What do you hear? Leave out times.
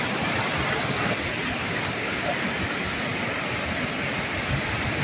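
Muddy floodwater rushing steadily down a hill-stream cascade swollen by monsoon runoff.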